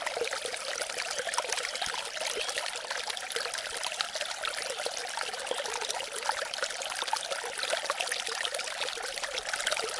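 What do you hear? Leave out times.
Small fountain of water running steadily down a stone sculpture into the pebbles at its base, a continuous trickling with no bass.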